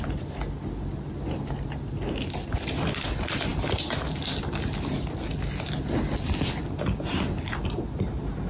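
Golden retriever gnawing kernels off a cob of corn held in a hand: soft, crisp crunches and bites in quick, irregular succession, sparse at first and much busier from about two and a half seconds in.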